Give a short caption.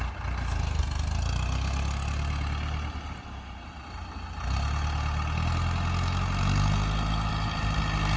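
Ford farm tractor's diesel engine working under load as it pulls a seven-disc plough through the soil.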